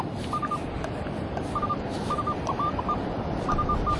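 Minelab Manticore metal detector giving short beeps of one mid pitch, singly and in quick clusters of two to four, as it is swept over a buried target. The tone marks a target in the pull-tab range, which proves to be an aluminium pull tab. A steady hiss runs underneath.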